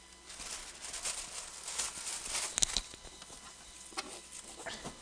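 Handling noise from a new all-in-one printer being turned and worked by hand: a rustle for a couple of seconds, then a few sharp clicks and knocks, the loudest near the end.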